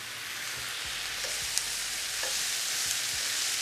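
Sliced zucchini, squash and carrots sizzling steadily in oil in a frying pan over high heat, stirred with a wooden spoon, with a few light clicks.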